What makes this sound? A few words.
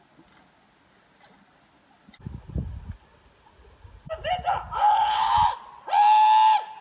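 voice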